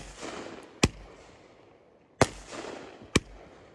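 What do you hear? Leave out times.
Aerial fireworks going off in a steady sequence.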